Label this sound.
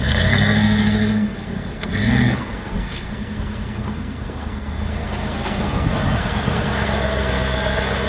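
truck engine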